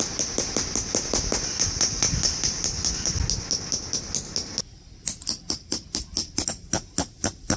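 A rapid, even series of sharp clicks or taps, about five a second. The background hiss cuts out suddenly about four and a half seconds in while the clicking continues.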